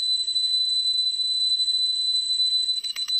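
DSC RFK5500 alarm keypad's buzzer sounding the entry-delay warning as a loud, continuous high-pitched tone. Near the end it breaks into quick pulses, the signal that the last 10 seconds of the entry delay have begun and the alarm will go off unless the system is disarmed.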